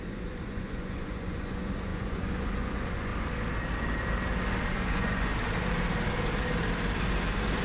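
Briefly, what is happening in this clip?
Heavy diesel tanker truck approaching and passing close by.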